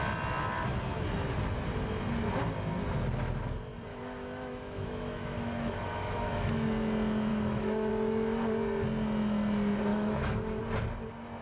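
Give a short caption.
Lamborghini Super Trofeo race car's V10 engine heard from inside the cockpit at racing speed.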